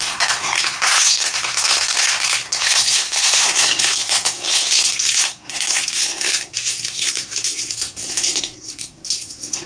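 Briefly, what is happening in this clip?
Butter paper crinkling and crackling as it is rolled around soft kebab mixture and twisted shut at the ends like a toffee wrapper.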